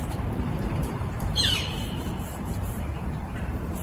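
A bird gives one short falling call about one and a half seconds in, over a steady low rumble.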